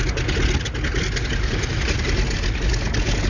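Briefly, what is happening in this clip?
Radial engines of Boeing Stearman biplanes being started.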